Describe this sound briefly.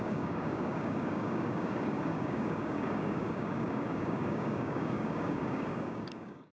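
Steady cabin noise of an Airbus A320 in flight: a constant rush of air and engine noise, heaviest in the low range.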